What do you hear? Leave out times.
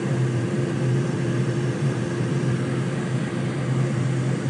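Jet airliner's engines heard from inside the cabin during the climb after takeoff: a steady drone with an even low hum.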